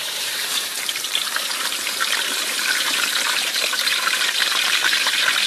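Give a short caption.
Whole scored tilapia deep-frying in a wok of hot oil, sizzling and crackling loudly.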